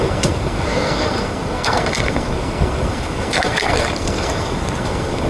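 A fishing lure splashing down on calm water after a cast, about three and a half seconds in, among a few faint clicks.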